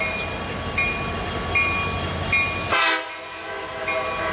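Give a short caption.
CSX diesel freight train passing close by, the lead locomotive sounding its horn in repeated blasts.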